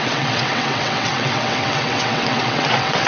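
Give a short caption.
Kitchen ventilation fan running steadily with a hum.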